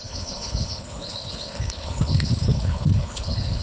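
A small bird calls in a fast run of high chirps, about six a second, during the first half. Under it is irregular low rumbling with a few thumps, and there is a single sharp click about two and a half seconds in.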